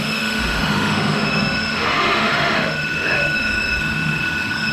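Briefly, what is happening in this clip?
Spindle of a 1995 Bridgeport Torq-Cut 22 CNC machining centre spinning up.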